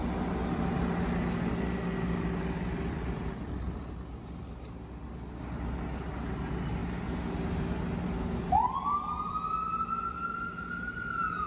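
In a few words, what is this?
fire engine siren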